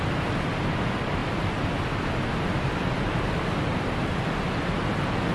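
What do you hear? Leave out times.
Steady, full rushing of a cascading waterfall pouring over boulders.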